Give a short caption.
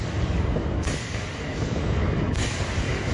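Aerial fireworks shells bursting in a scattered series of sharp bangs, about nine in all.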